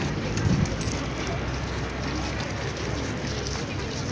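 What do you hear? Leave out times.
Indistinct voices of people talking outdoors over a steady low background noise.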